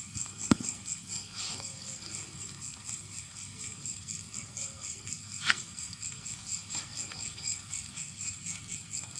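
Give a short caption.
Crickets chirping in a steady, pulsing night chorus, with a few sharp clicks or knocks standing out above it.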